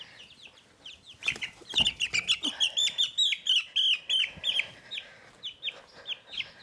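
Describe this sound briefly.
Young chickens giving rapid, repeated high-pitched distress peeps as they are chased and caught.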